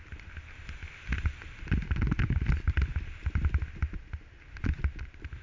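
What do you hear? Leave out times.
Mountain bike descending a dirt trail, recorded from a helmet-mounted camera: a steady rush of wind and tyre rumble over the dirt, with frequent knocks and rattles as the bike runs over bumps and roots.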